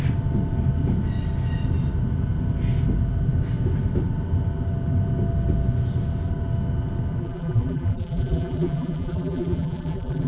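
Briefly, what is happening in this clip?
Passenger train running, heard from inside the carriage: a steady low rumble with a faint steady whine.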